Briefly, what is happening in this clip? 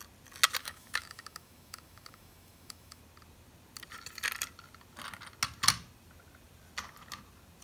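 A hard plastic toy train car being handled and turned over in the hands.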